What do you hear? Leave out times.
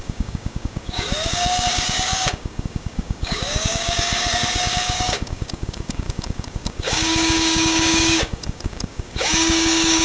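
Cordless drill driving wood screws into a wooden door jamb to mount gate clasps, in six short bursts of motor whine with brief pauses between. In three of the bursts the whine rises as the motor spins up.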